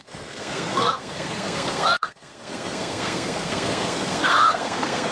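Rushing river rapids, a steady rush of water, with about five short rising high-pitched animal cries over it.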